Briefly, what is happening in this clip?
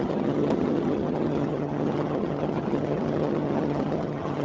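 John Deere 8700i self-propelled forage harvester running steadily under load while chopping grass, together with the John Deere 7230R tractor pulling the trailer alongside: an even, unbroken machine drone.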